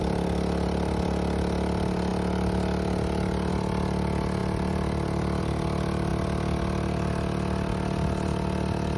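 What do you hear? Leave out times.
Honda 2.3 hp air-cooled four-stroke single-cylinder auxiliary outboard running, pushing the boat on its own.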